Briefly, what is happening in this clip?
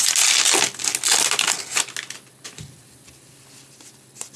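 A trading-card pack wrapper being torn open by hand.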